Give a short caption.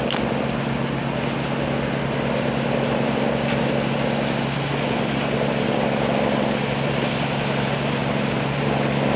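Small motorboat passing close at speed: a steady engine drone over the hiss of its bow wave and wake.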